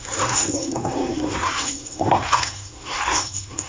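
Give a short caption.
A hand kneading and squeezing a minced meat kofta mixture in a glass bowl: soft, uneven squishing, broken by irregular sharp knocks and clicks against the glass.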